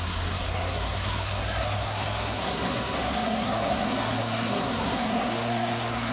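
Diesel engine of a loaded Mitsubishi Fuso 6x2 truck running under load as the truck drives past close by, its pitch rising a little about one and a half seconds in.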